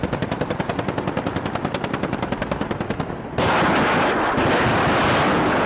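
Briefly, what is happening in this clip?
Attack helicopter firing: a fast, even string of gunfire shots.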